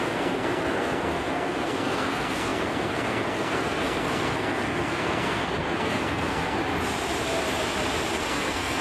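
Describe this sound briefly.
An R62 New York City Subway train enters the station, wheels clattering over the rail joints.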